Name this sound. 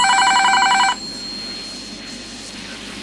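telephone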